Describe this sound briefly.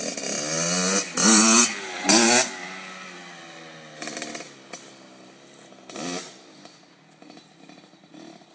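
Kawasaki KX60 dirt bike's small two-stroke single-cylinder engine revving in repeated throttle bursts, its pitch rising and falling as the bike is ridden.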